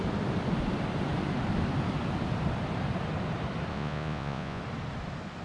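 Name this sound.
creek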